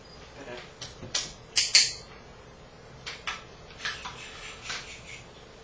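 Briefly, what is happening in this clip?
A handheld training clicker giving a few sharp clicks.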